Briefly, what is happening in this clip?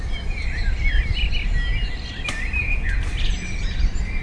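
A chorus of wild birds chirping and calling, many short high chirps overlapping without a break, over a low rumble.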